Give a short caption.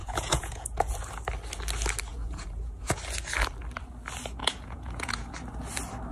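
Close handling sounds.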